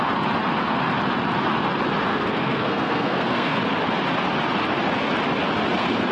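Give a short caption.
RS-25 liquid-hydrogen/liquid-oxygen rocket engine firing steadily in a hot-fire test: a constant, unbroken rush of noise that neither rises nor falls.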